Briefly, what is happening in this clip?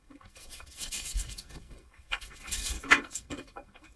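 Scattered light clicks, knocks and rustling from hands handling flat-pack cabinet panels and small metal fittings on cardboard.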